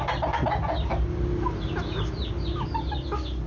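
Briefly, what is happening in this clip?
A flock of chickens clucking, many short calls overlapping.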